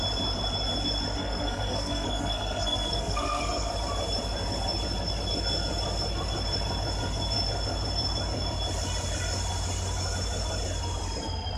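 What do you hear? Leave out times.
WDP4D diesel locomotive running past slowly, a steady low engine rumble under a steady high whine.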